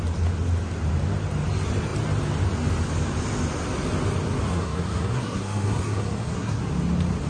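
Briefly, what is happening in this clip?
Steady low rumble of road traffic.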